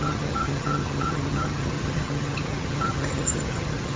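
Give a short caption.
Smartphone dial-pad key tones: short, faint two-note beeps as number keys are tapped.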